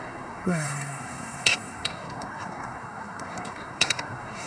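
Knife and fork on a plate as food is cut and speared, with a few sharp clinks of metal on the plate.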